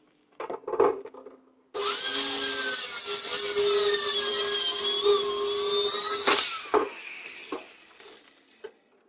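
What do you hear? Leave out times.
Handheld electric power saw cutting through wooden framing boards.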